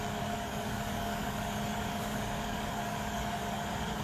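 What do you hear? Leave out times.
Diesel engine of a tandem asphalt roller running steadily as the roller drives over fresh asphalt, mixed with passing road traffic.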